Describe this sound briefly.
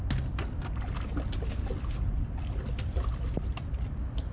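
Scattered clicks, knocks and light water splashing as a small carp is handled and unhooked at the water's edge, over a steady low rumble.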